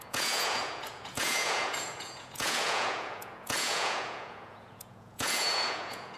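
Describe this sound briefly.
Smith & Wesson 617 .22 LR revolver fired in slow double action at steel plates.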